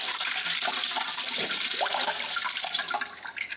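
Water running from a kitchen tap into a steel sink as dishes are washed: a steady rush with a few faint clinks, dying away near the end.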